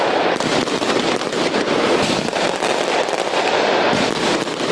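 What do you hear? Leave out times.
Aerial fireworks display firing an unbroken barrage: many bangs and crackles in quick succession with no pause.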